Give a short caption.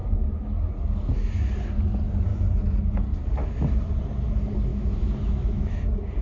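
Twin 454 big-block V8 inboard boat engines idling steadily with a low hum, with wind on the microphone and a few light knocks and rustles as someone climbs aboard.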